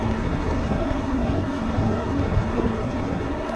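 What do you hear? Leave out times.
Yanmar mini excavator's diesel engine running steadily.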